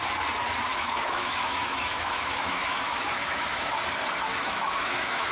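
Lush Rocket Science bath bomb fizzing in hot bathwater: a steady hiss that does not change.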